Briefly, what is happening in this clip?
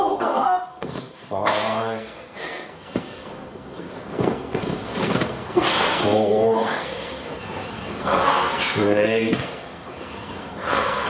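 A person's short pained vocal sounds, about four brief groans with breathy exhalations between them, as deep tissue pressure is held on the back of the upper leg.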